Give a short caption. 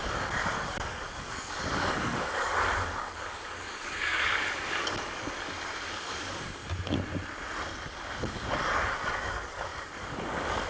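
Wind buffeting the microphone and skis scraping over groomed snow during a downhill run.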